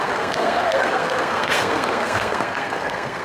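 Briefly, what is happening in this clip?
Theatre audience applauding.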